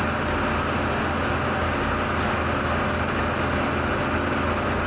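Steady drone of fire engines' diesel engines running at idle, with an even hiss over it.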